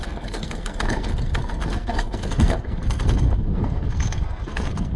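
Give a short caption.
Mountain bike riding over a rough woodland trail: tyres on dirt and rocks, with the bike rattling and knocking over the bumps and a low wind rumble on the microphone.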